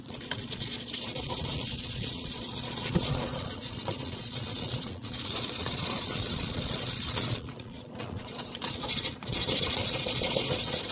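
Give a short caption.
Hand sanding of a pinball playfield: sandpaper on a sanding block rubbed back and forth over the wood, the plastic inserts and the glazing-putty filler to level them. It is a steady hissing rasp with several brief pauses.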